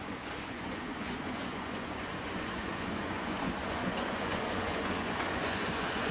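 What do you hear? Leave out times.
Peppercorn A1 Pacific steam locomotive 60163 Tornado coming slowly toward the listener over station pointwork.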